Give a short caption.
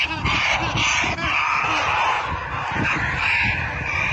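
Hail-injured parrots squawking in distress as they are handled.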